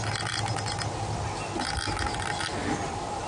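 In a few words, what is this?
clicks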